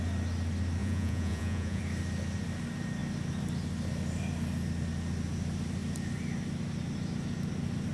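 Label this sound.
rumble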